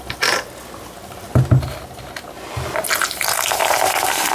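Fizzy orange soda pouring from a plastic bottle into a plastic cup, splashing and fizzing, starting about three seconds in. Before the pour, a light click and a soft knock on the table.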